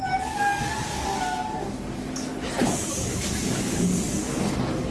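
Stockholm C15 metro train at a platform, with a steady low running hum. There is a short wavering squeal in the first two seconds, a knock about three seconds in, and then a steady high hiss of air.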